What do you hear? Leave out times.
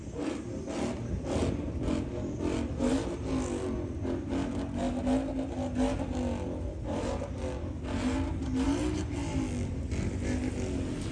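A car or truck engine revving, its pitch rising and falling again and again.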